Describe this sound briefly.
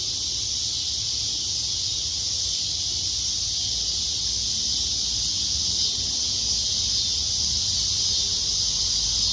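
Loud chorus of summer insects, a steady high-pitched buzzing drone that holds unbroken throughout, over a faint low rumble.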